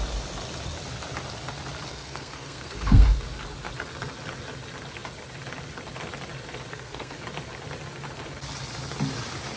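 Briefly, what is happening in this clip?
Chicken pieces in a thick spiced gravy sizzling in a black wok, with a wooden spatula stirring and a few short knocks against the pan.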